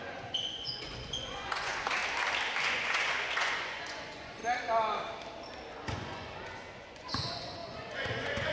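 Basketball bouncing on a hardwood gym floor amid spectators' voices echoing in the gym, with a few short high sneaker squeaks in the first second or so and a shout about five seconds in.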